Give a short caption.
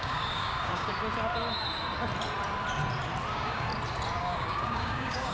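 Basketball game in a large hall: a ball bouncing on the hardwood court and many voices of players and spectators talking, with repeated brief high-pitched tones throughout.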